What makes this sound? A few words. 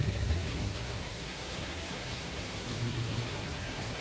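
thunderstorm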